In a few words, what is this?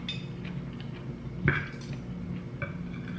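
cutlery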